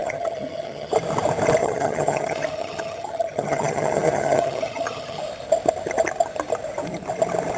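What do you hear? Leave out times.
Underwater scuba breathing.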